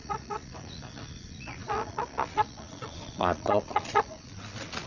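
Chickens clucking: a run of quick soft clucks, then a few louder calls about three and a half to four seconds in.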